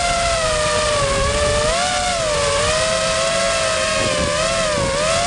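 FPV quadcopter's electric motors and propellers whining, heard from the onboard camera. The pitch keeps rising and falling as the throttle changes in flight.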